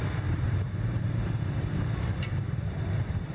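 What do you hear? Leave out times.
Several small motorbikes running together at low speed in a narrow walled alley, a steady low engine rumble.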